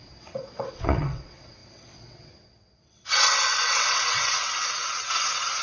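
A few soft knocks, then uncooked rice grains pouring from a bowl into a metal rice-cooker pot: a steady hiss for about three seconds that stops abruptly.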